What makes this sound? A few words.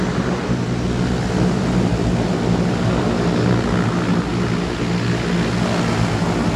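seaplane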